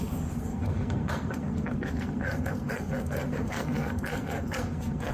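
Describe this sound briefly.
Thick marker pen scratching and squeaking across plastic holographic window film as it is drawn around the edge of a silicone inlay, in many short, irregular strokes.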